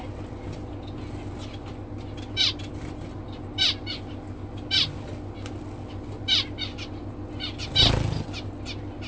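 Aviary birds giving five loud, short calls that each slide down in pitch, spaced about a second apart, over a steady low hum; the last call, about eight seconds in, comes with a louder, noisier burst.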